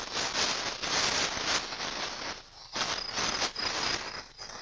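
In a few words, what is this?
hay rustling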